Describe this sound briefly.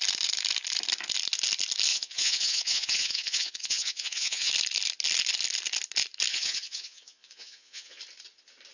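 Crinkly plastic blind-bag packaging being torn open and handled, a dense crackling and rattling.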